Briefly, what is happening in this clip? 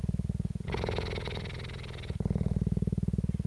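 Cheetah purring close to the microphone.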